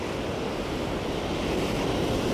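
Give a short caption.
Ocean surf breaking and washing up a sandy beach.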